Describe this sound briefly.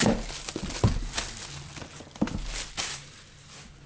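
Plastic shrink wrap being torn and crinkled off a sealed cardboard trading-card box, with sharp crackles and knocks as the box is handled and its lid lifted.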